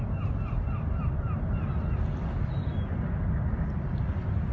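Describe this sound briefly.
Steady low rumble of a passing container ship and its assisting tug, mixed with wind on the microphone.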